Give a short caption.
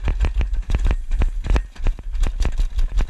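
Summer toboggan sled running fast down a steel trough: a continuous dense rattle and clatter of the sled against the metal, with a deep rumble underneath.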